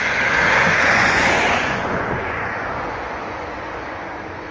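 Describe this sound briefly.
Two motor vehicles passing by one after the other, each a rushing sound over a low engine hum that swells and fades.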